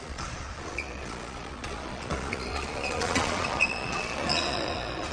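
Badminton rally: sharp racket strikes on the shuttlecock and short squeaks of court shoes on the floor, over background noise from games on other courts.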